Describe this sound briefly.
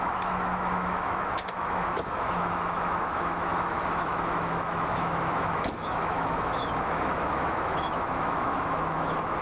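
A car running, with a steady drone of engine and road noise.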